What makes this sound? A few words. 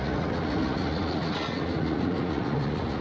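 motor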